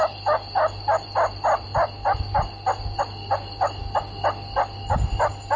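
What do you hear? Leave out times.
Rats squeaking.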